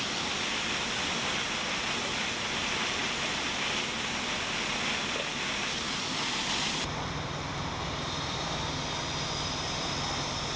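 Water rushing from fire engine hose discharges and an aerial ladder stream, a loud steady hiss over the running pumps. About six and a half seconds in it cuts to the low, steady hum of fire engines idling.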